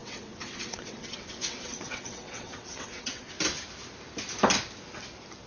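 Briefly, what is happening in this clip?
Two small dogs playing, with scattered short yips and whimpers.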